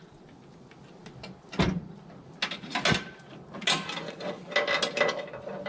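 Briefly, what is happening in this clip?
Ratchet wrench clicking in short runs with pauses between, along with clinks and knocks of steel parts, as bolts on a sawmill frame are tightened.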